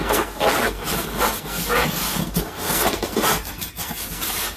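Styrofoam (expanded polystyrene) packing shell being pried apart by hand, foam rubbing and scraping against foam in a run of short strokes that thin out near the end.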